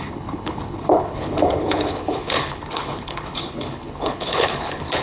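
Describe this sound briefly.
Hard plastic parts of a toy telehandler's boom clicking, snapping and knocking as they are prised apart by hand.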